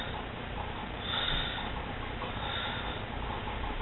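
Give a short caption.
A person breathing close to the microphone.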